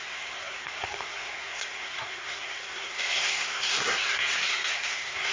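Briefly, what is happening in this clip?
Steady fizzing hiss of air bubbling up through an aquarium sponge filter, with a faint steady hum underneath. A few sharp clicks.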